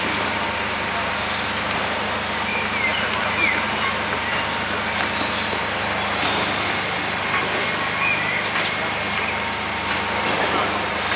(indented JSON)
{
  "title": "L'Aquila, San Bernardino - 2017-05-29 03-S.Bernardino",
  "date": "2017-05-29 13:15:00",
  "latitude": "42.35",
  "longitude": "13.40",
  "altitude": "720",
  "timezone": "Europe/Rome"
}